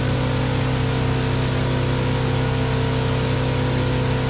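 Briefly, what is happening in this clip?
Steady hiss with a low, unchanging electrical hum and nothing else: the noise floor of an old analog video recording.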